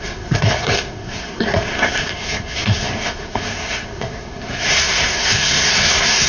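A spoon and hands knocking lightly against a plastic mixing bowl, a scatter of short clicks and taps while flour is spooned onto pizza dough. Then, about four and a half seconds in, a steady rubbing hiss for about two seconds as hands work the soft, floury dough against the bowl.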